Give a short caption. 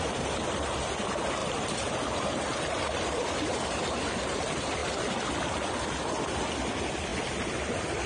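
A small stream running over rocks, a steady rush of water throughout.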